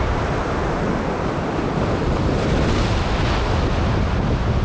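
Sea surf breaking and washing ashore, with a wave's hiss swelling about halfway through, and wind buffeting the microphone.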